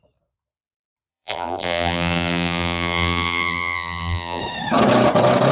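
Cordless drill running under load into the sheet-metal panel of an A/C condenser cabinet. Its motor whine climbs quickly, then sags slowly as it bites. The sound changes about 5 seconds in and stops abruptly.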